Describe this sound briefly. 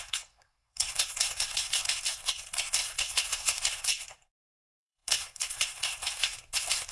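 Manual typewriter typing in fast runs of key strikes, broken by short pauses.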